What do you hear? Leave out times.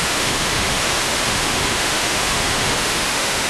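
Steady hiss of static from a wideband FM receiver (SDR) tuned to 66.62 MHz in the OIRT band, with no programme audio coming through.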